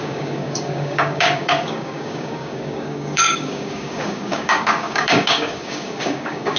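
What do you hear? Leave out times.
A ladle clinking and knocking against a ceramic bowl and soup tureen as soup is ladled into the bowl: scattered sharp clinks, a few ringing briefly.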